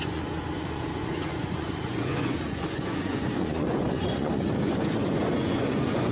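Motorcycle engine running steadily while riding, with wind rushing over the microphone. The wind noise grows louder about halfway through.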